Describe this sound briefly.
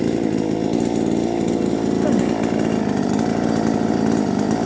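Chainsaw running steadily as bamboo is cut, a constant droning engine note with no breaks.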